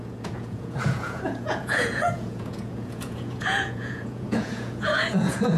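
A person laughing quietly in several short breathy bursts while a cat plays on a cat tree, over a steady low hum.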